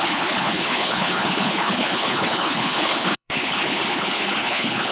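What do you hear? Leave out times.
H0-scale Roco model of an ÖBB Rh 1216 Taurus electric locomotive running with its train of tank wagons, giving a steady rushing noise.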